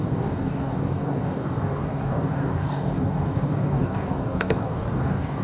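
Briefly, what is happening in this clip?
Steady low mechanical hum.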